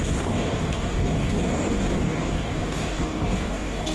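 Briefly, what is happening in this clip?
Kawasaki–CRRC Qingdao Sifang C151A metro train pulling in alongside the platform and slowing to a stop.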